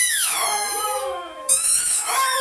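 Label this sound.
dog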